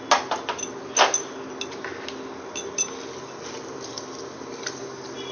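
A spatula clinking and scraping against a wok while whole spices are stirred and fried in hot mustard oil. Two sharp clinks come about half a second and a second and a quarter in, followed by lighter ticks over a steady low hum.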